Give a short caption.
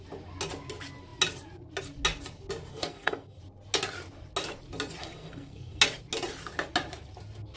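Chicken pieces, tomatoes and vegetables being stirred in a stainless steel stockpot with a long-handled spatula, the utensil scraping and clanking irregularly against the pot's sides and bottom, over a light sizzle from the pan.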